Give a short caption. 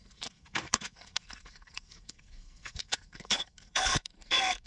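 Oil pump parts clicking and knocking as they are handled and fitted back together by hand, a scatter of short, sharp ticks.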